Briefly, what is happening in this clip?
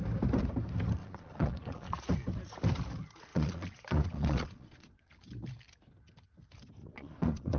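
Kayak on the water being paddled, with paddle splashes and irregular hollow knocks against the hull.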